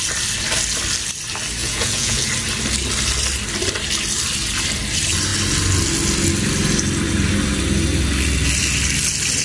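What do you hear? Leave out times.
Tap water running steadily into a steel bowl of okra, splashing as the pods are rubbed and rinsed by hand, with a few faint knocks against the bowl.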